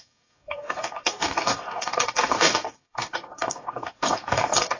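Hands handling plastic action-figure parts and their plastic packaging: a run of small clicks and rustles, with a sharper click about two and a half seconds in and a short pause near the middle.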